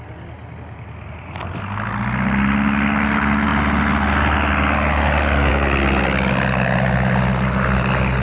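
A de Havilland Tiger Moth biplane's propeller-driven Gipsy Major piston engine flies in low and close. It grows loud about one and a half seconds in, is loudest around the middle, and its pitch dips slightly as it passes.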